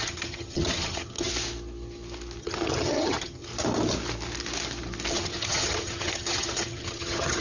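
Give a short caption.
Plastic courier mailer bag crinkling and tearing in irregular crackles as it is cut open with a utility knife and handled.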